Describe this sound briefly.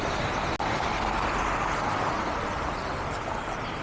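Street traffic: vehicles passing.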